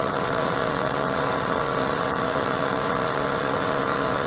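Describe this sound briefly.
A short falling tone settles into a faint steady tone.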